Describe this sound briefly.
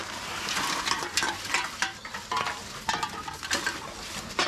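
Aluminium drink cans clinking and knocking as they are taken out of a plastic bag and fed one at a time into a TOMRA reverse vending machine, with the bag rustling and the machine's mechanism running underneath.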